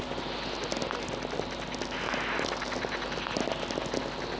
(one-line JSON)
{"title": "I.S.T/VLF and sw radio shooting star night in Fiac", "date": "2009-08-12 22:00:00", "description": "field recording of Very low frequency mix with sw radio during the perseides night, the night of shooting star.", "latitude": "43.70", "longitude": "1.89", "altitude": "210", "timezone": "Europe/Paris"}